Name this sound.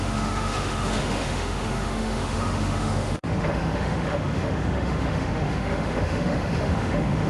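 wheel loader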